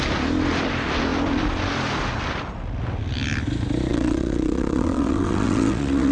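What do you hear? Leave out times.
Motocross dirt bike engine heard from the rider's camera, revving up and down as the throttle is opened and shut through the corners and straights.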